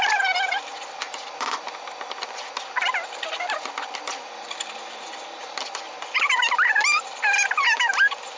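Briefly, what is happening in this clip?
Wooden spoon scraping and stirring a thick flour-and-oil roux in a pan, with light scrapes and clicks.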